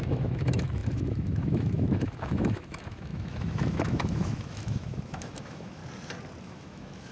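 Wind rushing over a helmet camera's microphone as a mountain bike descends a dry, rocky trail, with the crunch of tyres on gravel and the clatter of the bike and stones. The wind rush drops away about two and a half seconds in, leaving the tyre crunch and scattered rattles.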